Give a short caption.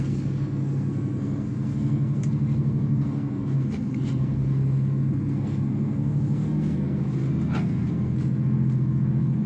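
The Cummins ISL inline-six diesel of a 2009 Nova Bus LFS, heard from inside the passenger cabin as the bus drives.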